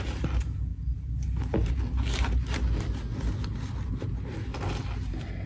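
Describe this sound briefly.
Close-up handling of a fabric utility pouch and the items being tucked into its back: scattered small taps, scrapes and rustles, over a low steady rumble.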